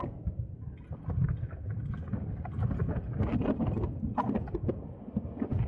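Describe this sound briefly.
Wind noise on the camera's microphone while riding an electric kick scooter, with frequent small knocks and rattles.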